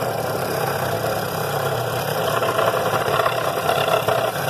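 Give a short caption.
Scroll saw running steadily with a number 9 Flying Dutchman blade, cutting the outer circle of a pine bowl blank.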